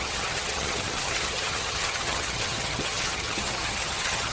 Sound effects > Objects / House appliances
fontana Trinità Monti
Recorded in Rome in front of the Barcaccia Fountain in Trinità dei Monti. Stereo with Zoom H4n.
water, Fountain, Rome